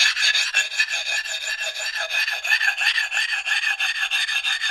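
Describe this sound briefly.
Axe bit being sharpened by hand, a flat sharpening tool rubbed back and forth along the steel edge, with a metallic ringing rasp.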